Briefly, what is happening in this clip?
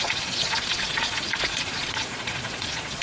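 Fish pieces sizzling as they fry in oil in a wok, a steady hiss with scattered crackles and pops.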